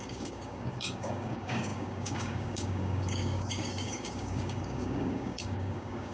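Dried red chillies being torn by hand and dropped into hot oil in a pressure cooker pan: several sharp ticks and a short dry crackle in the middle, over a faint low hum.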